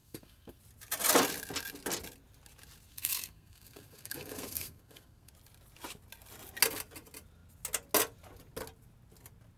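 Steel bumper of an 1987 GMC Jimmy being shifted about and set down on a wooden beam: scattered metal clanks and scrapes, the sharpest and loudest about six and a half and eight seconds in.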